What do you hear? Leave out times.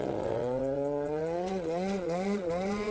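Piaggio Zip SP 50 cc two-stroke scooter engine accelerating.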